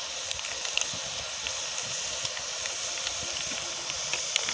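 Pork pieces and pig's blood frying in a pot over a wood fire: a steady sizzling hiss with scattered sharp crackles.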